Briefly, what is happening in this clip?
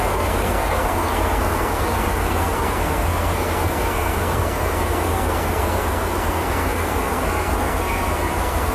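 Rolls-Royce Trent XWB engines of an Airbus A350-900 at taxi idle, a steady jet rumble with a heavy low-end rumble underneath that does not change.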